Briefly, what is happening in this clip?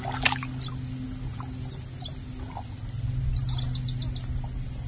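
A steady, high-pitched insect drone under a low, steady hum.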